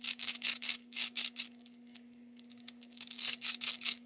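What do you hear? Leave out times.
Plastic balls of a Hungarian Rings puzzle clicking and rattling as its two interlocking rings are turned by hand, in quick runs of rapid clicks with short pauses between turns.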